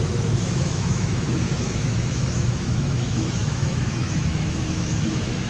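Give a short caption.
Steady low rumble of outdoor background noise.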